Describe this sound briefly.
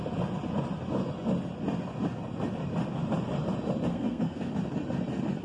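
Empty military flat cars of a freight train rolling past, a steady wheel-on-rail rumble with a few sharp clicks from the wheels over the rail.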